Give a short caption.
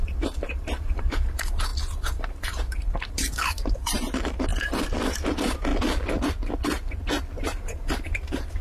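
Close-miked crunching and chewing of crisp oat chocolate pastry cubes: runs of sharp crunches as each bite is chewed, with short gaps between bites, over a low steady hum.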